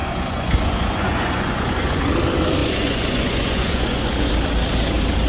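Mercedes-Benz Vito minivan engine idling, a steady rumble, with a single knock about half a second in; the sound cuts off abruptly near the end.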